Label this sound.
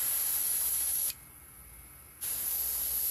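airbrush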